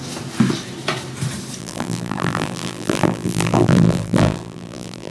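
A cardboard package being opened and its contents handled: scattered rustles and knocks, the loudest a cluster of knocks about four seconds in.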